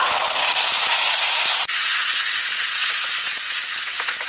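Chopped vegetables sizzling in a non-stick pan with sauces and salt just added, as a silicone spatula stirs them with short scraping strokes.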